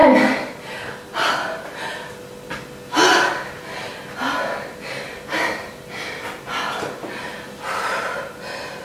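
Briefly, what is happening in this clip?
A woman breathing hard after a hard interval set.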